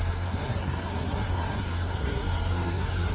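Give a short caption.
Tractor's diesel engine running steadily under load, pulling a rotavator through soil in a low gear.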